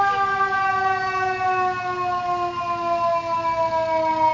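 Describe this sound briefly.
Fire engine siren sounding at a steady pitch.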